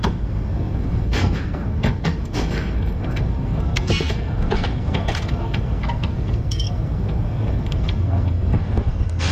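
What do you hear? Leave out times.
Irregular metallic clicks, knocks and clinks of hand work on a car's front suspension at the wheel hub and strut, over a steady low hum.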